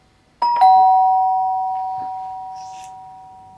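Two-tone ding-dong doorbell chime: a higher note, then a lower note, both ringing on and slowly fading over about three seconds.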